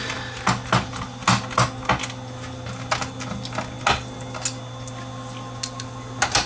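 A screwdriver clicking against screws in the sheet-metal chassis of a cassette deck as the screws holding the tape mechanisms are backed out: scattered light clicks, then a quick run of clicks near the end.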